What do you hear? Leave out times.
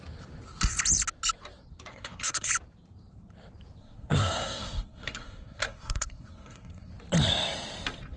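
Adjustable wrench clicking and clinking on the nuts of a steel spare wheel as they are tightened by hand.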